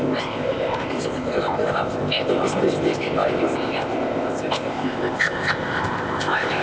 Innenaufnahme. Starker Hall. Stimmengewirr.